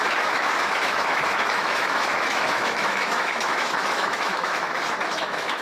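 Audience applauding steadily, beginning to die away near the end.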